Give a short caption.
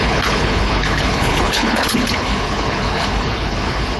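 Clicks and a short rattle of the Hyundai Tucson's door latch assembly and its plastic carrier being handled and worked into the door shell.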